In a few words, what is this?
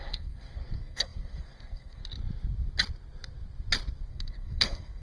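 fire starter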